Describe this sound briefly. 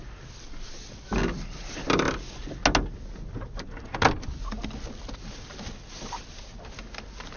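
Wooden pop door on a corrugated-metal chicken trailer being unlatched and swung open.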